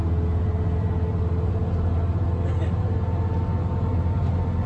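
The Cummins ISCe diesel engine of a TransBus Trident double-decker bus, heard from inside the passenger saloon, running steadily at a constant pitch with a loud low drone as the bus drives along.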